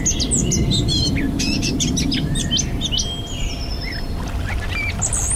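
Small birds chirping and calling, many short high calls overlapping throughout, over a steady low outdoor rumble.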